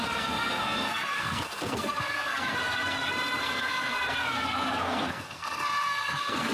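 ION X40 electric ice auger's motor whining steadily as the bit cuts through the last inches of ice and goes through smoothly without catching, with brief dips about one and five seconds in. The motor stops shortly before the end.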